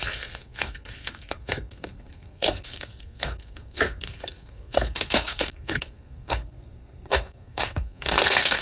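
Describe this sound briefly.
Pink slime dotted with small beads, pressed and squished by hand, giving a rapid run of crunchy crackles and pops.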